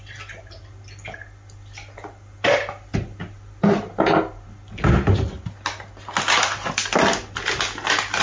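Kitchen utensils and containers being handled: a few separate knocks and clicks, the loudest about four and a half seconds in, then a rapid run of clattering from about two-thirds of the way through.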